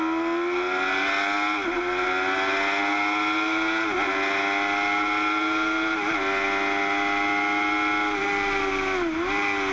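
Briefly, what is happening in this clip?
Motorcycle engine heard from on board at speed, holding steady revs through a long corner.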